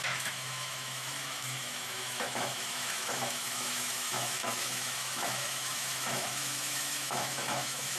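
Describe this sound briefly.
Onions and green chili sizzling in hot oil in a non-stick frying pan, with scattered sharp clicks and scrapes from a spatula stirring.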